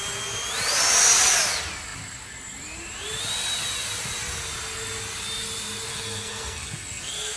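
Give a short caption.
Electric ducted fan of a scratch-built RC jet whining in flight, its pitch rising and falling with the throttle.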